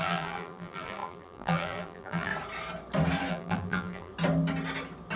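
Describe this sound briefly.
A long-handled metal spoon stirring milk in a stainless steel pot. It makes many irregular clinks and scrapes against the pot, with the liquid swishing as yogurt starter is stirred in.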